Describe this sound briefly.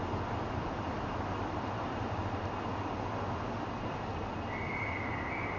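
1923 Metropolitan Railway electric locomotive No 12 beside the platform, giving a steady mechanical rumble and hiss.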